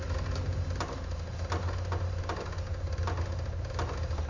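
Ratchet wrench clicking in short irregular strokes, about two to three clicks a second, as it backs out a 10 mm bolt in a lawn tractor's steering knuckle. A steady low hum runs underneath.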